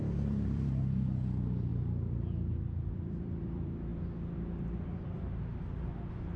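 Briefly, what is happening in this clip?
Road traffic: vehicle engines running with a steady low drone and hum.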